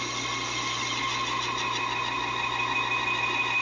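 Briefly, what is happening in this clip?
Metal lathe running as a form tool is plunge-fed into a cast piston to cut a piston-ring groove.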